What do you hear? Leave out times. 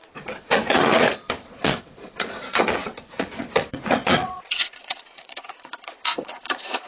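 Metal clicks, knocks and rattles of a Festool TS55 plunge saw and its blade being handled during a blade change from the front of the table.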